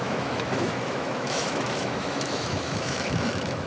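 Steady wind and sea noise aboard a sport-fishing boat at sea, with wind buffeting the microphone.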